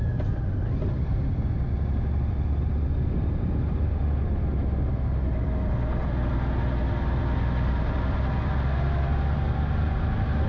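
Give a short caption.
Honda Valkyrie Interstate's flat-six engine running steadily as the motorcycle rides along at low speed.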